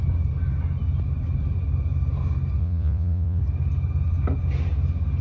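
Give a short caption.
Rebar being tied with tie wire and pliers.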